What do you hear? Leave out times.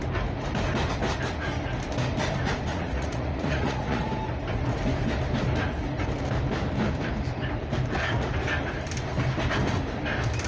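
Heritage railway passenger carriage in motion, heard from inside: a steady low rumble of the train running, with many sharp clicks as the wheels pass over the rail joints.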